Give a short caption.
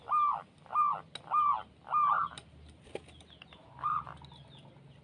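Zebra dove singing: a fast run of short notes.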